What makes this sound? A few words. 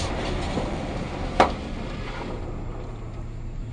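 vehicle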